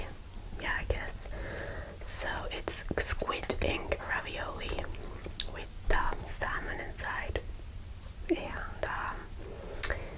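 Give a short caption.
Close-miked eating sounds: soft, breathy mouth and chewing noises heard much like whispering, broken by sharp clicks of a metal fork on a ceramic plate.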